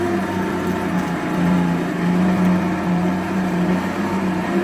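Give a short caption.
Winch rig running steadily as it pulls a shed up onto a flatbed trailer: a continuous motor hum whose pitch wavers slightly.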